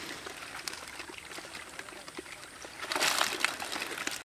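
Shallow muddy water sloshing and splashing around a woven basket of live fish, with many small wet splashes and clicks, and a louder rush of water about three seconds in as the basket is lifted. The sound cuts off suddenly near the end.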